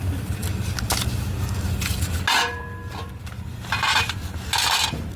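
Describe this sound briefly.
Slate pencils tipped from their box clattering onto a stainless steel plate: three clattering bursts with a metallic ring.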